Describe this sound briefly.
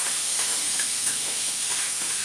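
Food sizzling loudly on a hot steel teppan griddle, the sizzle slowly dying down, with scattered sharp clicks and scrapes of metal spatulas on the plate.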